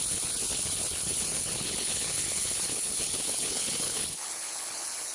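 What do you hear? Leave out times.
Band sawmill blade sawing steadily through a teak log, with two brief dips in the sound.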